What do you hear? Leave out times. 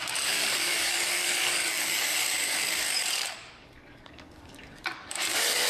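Cordless electric ratchet spinning out the bolts on a hydraulic tank cover. It makes two steady motor whines.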